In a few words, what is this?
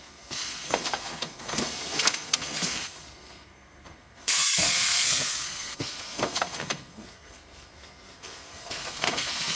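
factory machinery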